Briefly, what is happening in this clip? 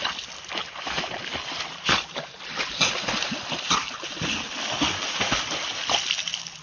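A Labrador swimming in a river, splashing and churning the water as it paddles, in irregular splashes.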